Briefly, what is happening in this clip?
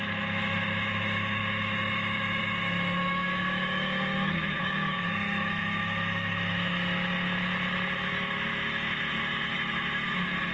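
Honda NC700X parallel-twin motorcycle engine running at a steady cruise, heard from a camera mounted on the bike.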